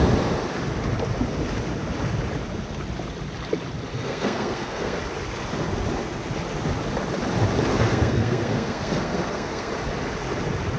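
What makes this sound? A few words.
sea waves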